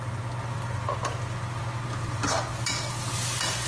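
Aromatics sizzling in hot oil in a wok while a metal spatula stirs them, with several sharp scrapes and clacks of the spatula against the pan.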